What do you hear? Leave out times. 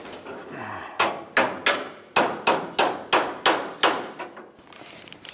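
Hammer blows on the steel roof panel of a 1936 Terraplane coupe as the chopped roof is worked into fit: a few softer taps.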